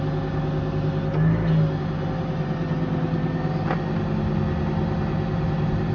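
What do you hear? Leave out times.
Ford F550's 6.8-litre V10 gas engine running steadily with an even hum.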